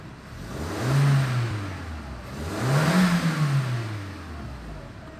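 VW Golf 4's 1.6-litre AVU four-cylinder petrol engine, freshly started and still cold, revved twice from idle. The first rev is short and comes about a second in; the second goes higher, to about 4000 rpm, around three seconds in, and each drops back to idle. Heard from inside the car's cabin.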